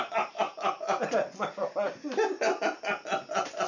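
Men laughing heartily in quick repeated chuckles that keep going.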